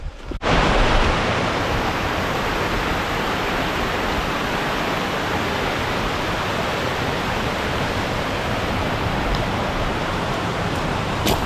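Mountain stream and waterfall rushing over rocks: a steady, even rush of water that starts abruptly about half a second in.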